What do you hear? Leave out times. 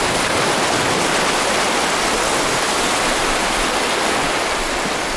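Ocean surf: waves breaking and washing over rocks.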